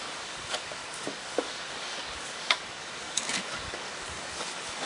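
Open-ended spanner tightening a steel nut against a washer on a threaded rod: a few irregular light metallic clicks as the spanner is set on the nut, swung and refitted.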